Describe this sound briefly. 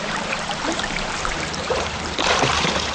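Steady rush of a shallow creek's current.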